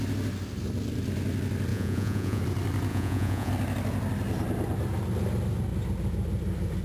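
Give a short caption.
1993 Chevrolet Silverado's 305 cubic-inch V8 running loudly, its engine speed rising and falling again and again as the truck is driven.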